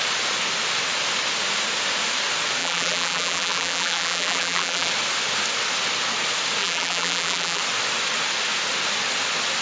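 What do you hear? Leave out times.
Small woodland waterfall, a narrow stream of water pouring down stepped rock ledges into a shallow pool: a steady splashing rush, weighted toward the higher register.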